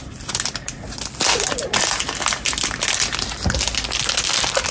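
Clear plastic wrapping crinkling and rustling as it is pulled off a rolled game play mat. The crackling starts about one and a half seconds in, is loudest at first, and then carries on.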